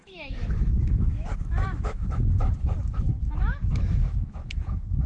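A dog panting, over a steady low rumble, with a few short voiced sounds.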